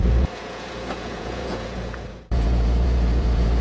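Benchtop thickness planer running with a steady motor hum. The noise falls back about half a second in, fades out, then comes back abruptly at full level about two and a half seconds in.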